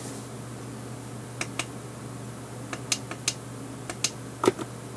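A few faint, irregular clicks of computer keys being pressed, with pauses between them.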